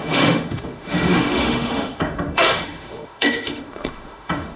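Metal parts being set down and shifted by hand on a steel press bed: shuffling and scraping, then a few sharp clanks, the loudest about two and a half seconds in.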